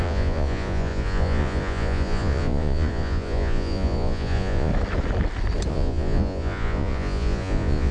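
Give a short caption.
Wind rushing over a chest-mounted action camera's microphone while a hardtail mountain bike rolls fast down a dirt trail, with tyre noise and a few light clicks and knocks.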